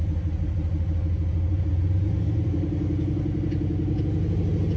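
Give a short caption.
Jeep-bodied rock-crawler buggy's engine running under constantly changing throttle as it crawls up a steep sandstone ledge, its pitch rising and falling with each blip of the throttle.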